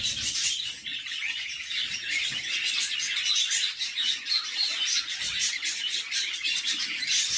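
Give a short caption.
Budgerigar chicks begging in the nest box, a rapid, high-pitched chirping that swells in bursts as the hen feeds them, with occasional soft shuffling in the bedding.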